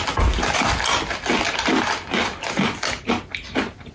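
Crunchy snack mix of puffs, corn kernels and nuts being chewed, a run of irregular crunches, with the snack bag crinkling as pieces are picked out.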